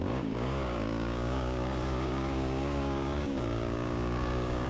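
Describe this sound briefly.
Yamaha Raptor 700's single-cylinder four-stroke engine through an HMF full exhaust, heard from the rider's seat.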